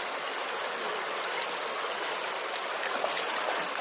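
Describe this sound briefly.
Shallow river flowing steadily over stones.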